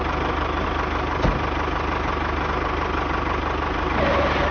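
Engine idling steadily with a fast, even knocking beat.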